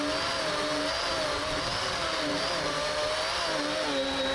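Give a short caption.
DeWalt FLEXVOLT brushless cordless chainsaw cutting through an old wooden fence post. Its electric motor whine wavers in pitch as the chain bites into the wood.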